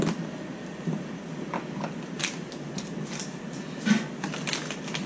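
Small plastic kit parts being handled and set down on a paper manual: light, irregular clicks and taps, sparse at first and coming more often from about three and a half seconds in.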